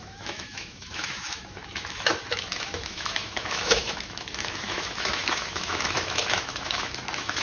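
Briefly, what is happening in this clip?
Plastic food packet crinkling and rustling as it is handled and squeezed to empty marinated pork onto a hot plate.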